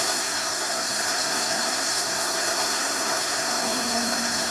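Steady hiss of air venting out through the Red Bull Stratos capsule's dump valve as the capsule is depressurized.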